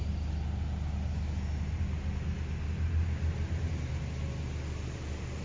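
Steady low machinery rumble from a hydraulic static pile driver's power unit running, swelling briefly about halfway through.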